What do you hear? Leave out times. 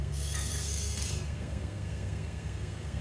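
Repeated sharp metal clinks and taps at irregular intervals over a steady low electrical hum.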